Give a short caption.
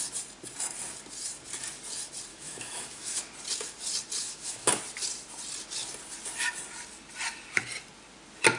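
Hands kneading butter into bread dough in a stainless steel mixing bowl: irregular rubbing and scraping against the metal, with a few sharper knocks on the bowl.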